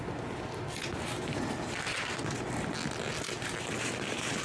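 Plastic packing wrap crinkling and rustling as it is cut and pulled away with scissors, with a few sharp snips.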